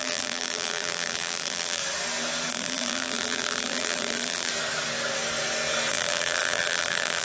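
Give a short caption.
Large angle grinder grinding down tough weld on a tank's steel hull armour.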